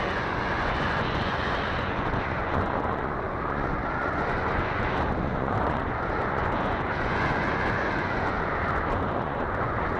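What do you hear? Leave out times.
RC model Cessna 350 in flight, heard from a camera on its wing: a steady rush of air mixed with the drone of the motor and propeller. The whine wavers up and down in pitch as the throttle changes.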